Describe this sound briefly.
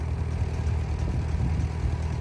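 Farmall H tractor's four-cylinder engine running steadily at low revs as the tractor drives slowly.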